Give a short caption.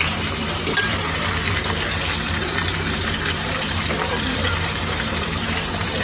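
Chicken thighs frying in oil in a nonstick pan, a steady sizzle, while metal tongs turn them.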